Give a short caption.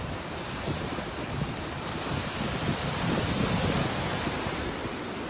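Ocean surf washing over a rocky shoreline, a steady rush.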